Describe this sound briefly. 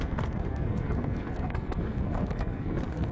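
Wind buffeting the microphone of a 360 action camera riding along on a road bike, over a steady rumble of tyres on the road. Irregular sharp clicks and knocks run through it.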